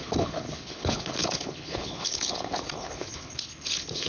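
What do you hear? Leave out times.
Dry deadwood being gathered by hand: sticks and branches snapping, cracking and knocking together in irregular sharp strokes.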